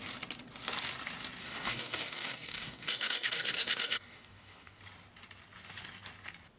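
Crinkling and rustling of cellophane flower wrapping and a paper flower-food packet, loud and crackly for about four seconds. Then a softer rustle as the flowers are handled in a glass vase, which stops near the end.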